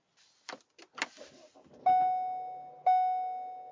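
A Ford car's dashboard warning chime: a single clear bell-like tone that rings once a second and fades between strikes, starting about halfway through after a couple of short clicks.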